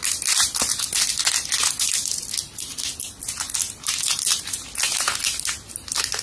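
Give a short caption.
Soft modelling clay being pulled apart and pinched by hand: irregular bursts of crackly tearing and crinkling with short pauses between them.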